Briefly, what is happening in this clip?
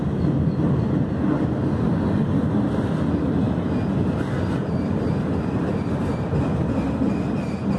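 Autorack freight cars rolling past on the rails: a steady rumble of wheels on track.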